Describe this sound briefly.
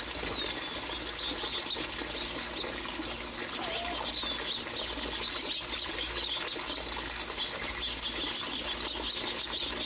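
A flock of finches chirping and twittering without pause: many short, high chirps overlapping.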